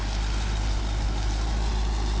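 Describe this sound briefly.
Jeep Grand Cherokee Trackhawk's supercharged 6.2-litre Hemi V8 idling steadily with a low rumble as the SUV rolls up toward the starting line.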